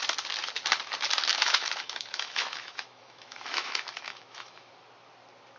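Snack bag crinkling as it is handled. The crinkling is dense for about three seconds, comes again in a short burst about three and a half seconds in, then stops.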